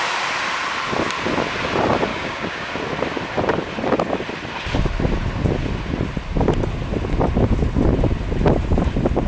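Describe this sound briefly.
Amtrak Acela Express high-speed electric trainset passing close by at speed.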